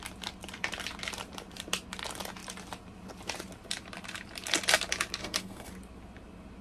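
Plastic film seal on a boxed mochi tray crinkling and crackling as it is picked and pulled at, a tough seal that won't come open; the densest crackling comes about four and a half seconds in.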